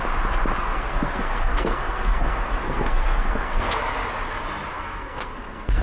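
Footsteps on a paved garden path: a series of light steps roughly half a second apart over a steady outdoor hiss, with one sharper click near the end.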